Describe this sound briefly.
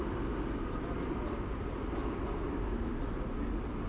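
Metro train running at speed between stations, heard from inside the carriage: a steady rumble of wheels and running gear with a constant low drone.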